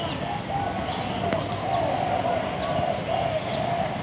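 Background birds calling: a low wavering call that runs on with short breaks, with a few faint high chirps over it. A single sharp click comes about one and a half seconds in.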